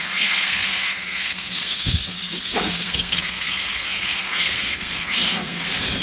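Compressed air hissing steadily as it blows dust and dirty grease out of a green Bosch sander, with a faint low hum underneath and a couple of brief knocks midway.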